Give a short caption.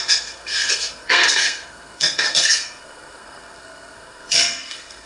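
Metal utensil knocking and scraping against an empty stainless steel stockpot as butter is scraped into it.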